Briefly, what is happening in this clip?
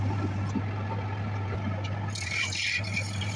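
A hand-held gouge cuts into a wooden blank spinning on a wood lathe, giving repeated bursts of scraping cutting noise as shavings come off, over the lathe's steady hum.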